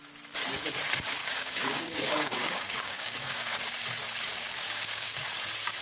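Pork pieces frying in hot oil in a karahi: a loud, steady sizzle that starts suddenly less than half a second in, with light clicks and scrapes of a metal slotted spoon stirring the meat against the pan.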